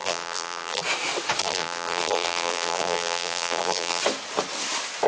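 Clicks and knocks of a Kubota tractor's cab door being unlatched and pushed open on its gas strut as someone climbs out, with handling clatter and rustling between the knocks.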